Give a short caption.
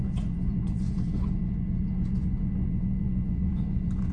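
Close-up crunching and chewing of a tortilla chip scooped with burrito-bowl food, in scattered crunches over a steady low hum.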